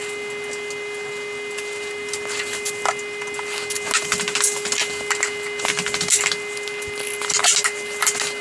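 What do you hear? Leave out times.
Pieces of oak and small tools being handled on a wooden workbench: scattered light knocks and clicks of wood set down and shifted.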